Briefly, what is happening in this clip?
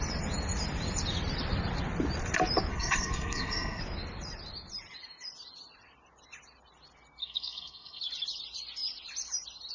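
Small birds chirping faintly.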